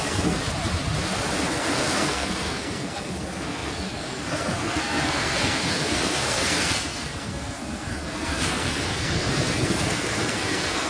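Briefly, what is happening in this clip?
Small waves breaking and washing up on a sandy beach.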